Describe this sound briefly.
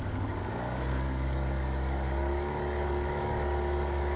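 Tohatsu 25 hp outboard motor running under way.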